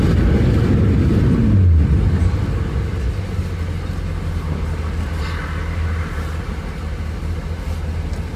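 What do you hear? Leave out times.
Infiniti G37's V6 with an Ark Grip cat-back exhaust, heard from inside the cabin.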